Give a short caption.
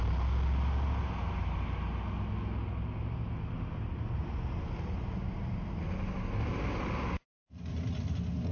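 Drag race car engines at full throttle, in separate clips cut together.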